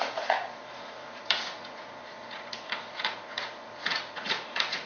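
Irregular light clicks and taps of hands working on a wing mold, a dozen or so small knocks spread unevenly, none much louder than the rest.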